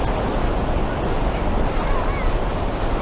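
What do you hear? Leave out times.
Ocean surf breaking on a sandy beach, a steady wash of noise, with wind buffeting the microphone in a low rumble.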